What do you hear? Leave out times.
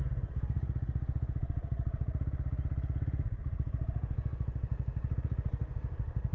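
TVS Ronin 225's single-cylinder engine running as the motorcycle is ridden, with steady low engine note.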